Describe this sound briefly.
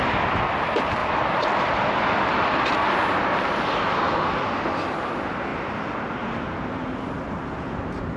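Road traffic passing on a multi-lane road below: a box truck drives by.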